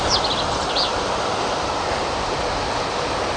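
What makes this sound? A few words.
wind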